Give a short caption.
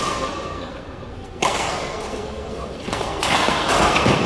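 Badminton rackets striking a shuttlecock in a rally.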